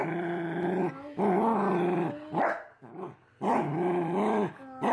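A small shaggy dog growling in a series of long drawn-out growls, each about a second long, with short breaks between them.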